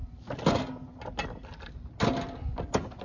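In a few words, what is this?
equipment handling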